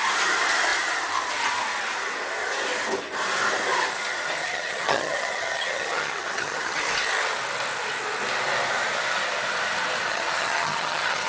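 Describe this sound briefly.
1:32 scale slot cars running on a plastic slot track, the steady high whirring of their small electric motors.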